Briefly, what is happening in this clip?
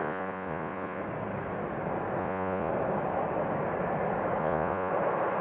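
Boeing 747-400's four General Electric CF6-80C2 turbofans at taxi power: a steady jet rumble and hiss that grows gradually louder as the airliner turns.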